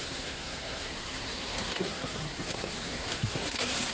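Steady rush of water with scattered small splashes and clicks.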